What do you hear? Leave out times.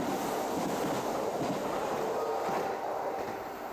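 Kintetsu Urban Liner limited express train running through the station at speed, a steady loud rush of the train and its wheels on the rails.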